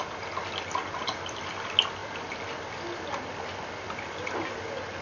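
A thin stream of water from an aquarium canister filter's outlet hose trickles into a plastic measuring jug as it fills, with small irregular splashes and plops and one sharper tick about two seconds in.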